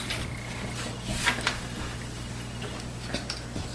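A child's bicycle helmet in its cardboard packaging being handled and fitted on: a few faint clicks and rustles over a steady low hum.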